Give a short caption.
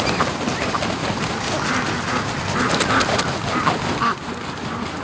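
A flock of Pekin ducks quacking all at once, a continuous overlapping chatter of calls as they hurry across the yard.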